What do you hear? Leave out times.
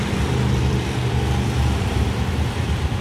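Monster truck engines running loud, a deep continuous drone whose pitch shifts slightly as the trucks rev.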